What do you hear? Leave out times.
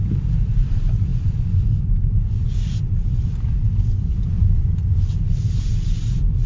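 Peugeot 208 1.2 PureTech 100's three-cylinder turbo petrol engine heard from inside the cabin, running at low speed under a steady low rumble of the car on the move.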